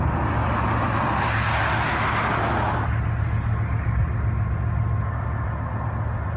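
GE ES40DC diesel-electric locomotive heard at a distance as it approaches, a steady low engine drone. A rushing noise lies over it and fades out about two and a half seconds in.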